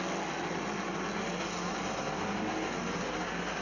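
Several pre-1975 banger-racing cars' engines running together at once, a loud, steady mixture of engine notes.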